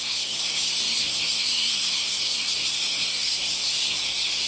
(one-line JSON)
{"title": "Kameyacho (Kojinguchidori), Kamigyo Ward, Kyoto, Kyoto Prefecture, Japan - Cicadas at Kamogawa Park", "date": "2013-08-15 10:02:00", "description": "Cicadas at Kamogawa Park (鴨川公園) in Kyoto, Japan, on a hot August morning. Traffic noise was less than normal, but still pretty loud. Recorded with an Olympus LS-10 recorder (built-in mics).", "latitude": "35.02", "longitude": "135.77", "altitude": "50", "timezone": "Asia/Tokyo"}